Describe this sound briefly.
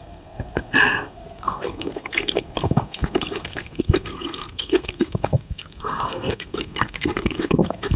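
Close-miked eating sounds of a person chewing fufu and egusi soup: wet chewing and mouth smacks.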